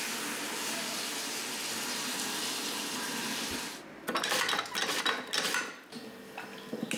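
Steady hiss of room noise. A little past halfway it gives way to a lever-action potato fry cutter being worked: a quick series of clattering metal strokes as potatoes are forced through its cutting grid.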